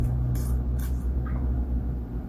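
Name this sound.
parrot claws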